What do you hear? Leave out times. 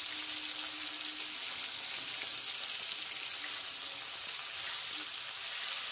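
Pieces of bata fish shallow-frying in hot mustard oil in a kadhai: a steady, high sizzle, with a few light taps and scrapes of a metal spatula as the pieces are turned.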